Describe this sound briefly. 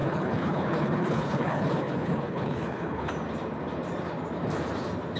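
Jelcz 120M manual-gearbox city bus heard from inside the passenger cabin.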